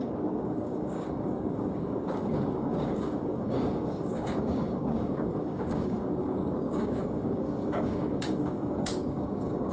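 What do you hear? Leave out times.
Sakamoto Cable funicular car running downhill: a steady rumble of its steel wheels on the rails with a faint hum and scattered sharp clicks.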